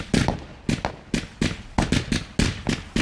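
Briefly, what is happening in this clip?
Fireworks barrage fired from the ground.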